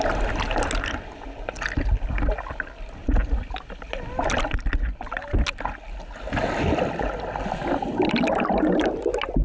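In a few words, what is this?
water splashing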